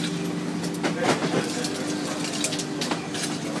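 Ice cubes being scooped and dropped into a glass: a run of sharp, irregular clinks and clatters over a steady low hum.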